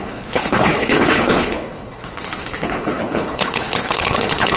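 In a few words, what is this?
paintball marker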